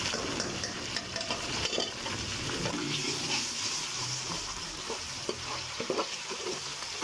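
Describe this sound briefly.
Chopped onion, garlic, tomato and green chillies sizzling in hot oil in a pan while a steel spoon stirs and scrapes them, with scattered clicks of the spoon against the pan.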